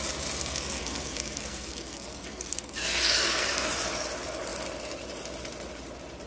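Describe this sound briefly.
Beaten egg sizzling as it is poured onto the hot non-stick plates of a Holstein two-section electric omelette maker: the sizzle starts suddenly and slowly dies down.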